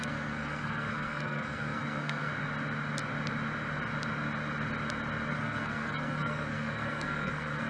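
Cessna 152's four-cylinder Lycoming engine running steadily in flight, an even drone heard in the cabin. A faint steady high tone sits over it, with a few faint ticks.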